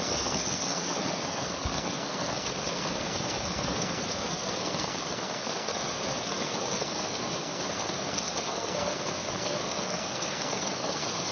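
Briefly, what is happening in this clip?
Steady heavy rain falling on wooden picnic tables and wet ground, an even, unbroken hiss.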